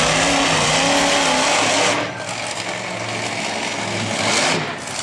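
Monster truck engine revving up and down as the truck drives, its pitch rising and falling several times; a little quieter from about one and a half seconds in.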